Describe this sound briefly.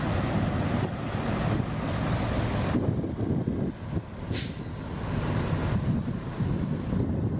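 2014 Freightliner Cascadia semi truck's Detroit Diesel DD15 six-cylinder diesel running, a loud steady noise.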